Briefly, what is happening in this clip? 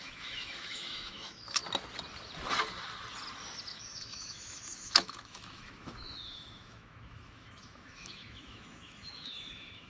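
Birds calling, repeated short high chirps, over faint outdoor background.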